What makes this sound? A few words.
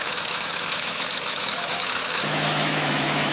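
truck engine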